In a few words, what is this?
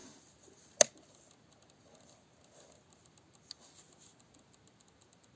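click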